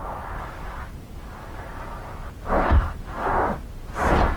Sound effects > Objects / House appliances
Shoe sole on bedside matt 2x slow 3x fast
Rubbing the sole of my foot on the soft bedside matt while wearing slippers. 2x slow foot movement and then 3x fast foot movement. The sound was very faint, especially for the slow movements, and I had to boost the volume quite a bit and use noise reduction in Audacity. Recorded with Zoom H1.
Dare2025-08, foot, friction, matt, rubbing, shoe, soft, sole